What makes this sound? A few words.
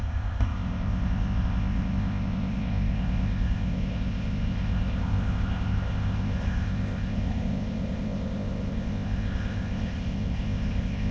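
tractor engine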